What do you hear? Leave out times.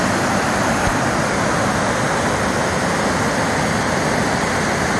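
Waterfall pouring over rock ledges.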